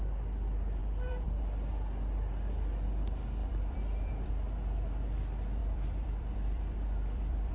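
Steady low hum and rumble of a running machine, even in level throughout, with a single sharp click about three seconds in.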